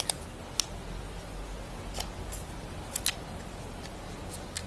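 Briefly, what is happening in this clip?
Light clicks and taps of fingers handling a smartphone in its plastic wrap.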